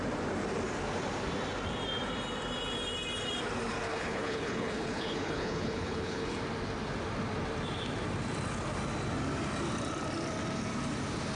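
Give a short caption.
Suburban electric multiple unit train running.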